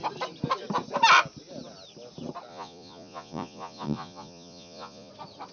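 Domestic chickens clucking in a farmyard: a run of short, quick calls, with one louder, harsh sound about a second in.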